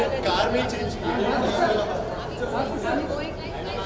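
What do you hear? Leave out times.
Several voices talking over one another in a busy chatter.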